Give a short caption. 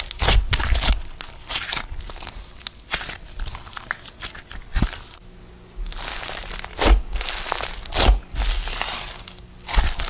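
Slime squeezed, pressed and poked by hand, giving dense crackling and popping clicks.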